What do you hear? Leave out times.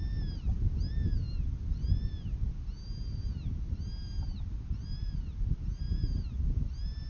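Predator call sounding a distress cry to lure coyotes.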